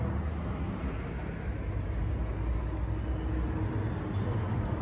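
Steady rumble of road traffic and vehicle engines.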